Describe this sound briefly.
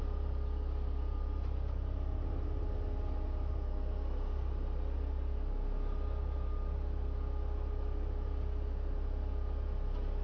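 Diesel engine of a small ride-on compactor roller running steadily as the machine travels, a loud low drone with a steady whine above it.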